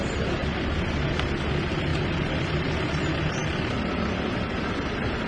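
Steady outdoor background noise with a low rumble like road traffic, and a brief high double beep just after the start.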